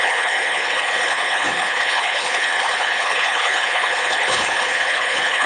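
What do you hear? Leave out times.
H0 three-rail model train running along the track, heard from a camera riding on it: a steady mechanical whir with rattling and scattered clicks from the wheels over the rails.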